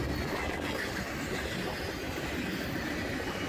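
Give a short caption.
BNSF train rolling past.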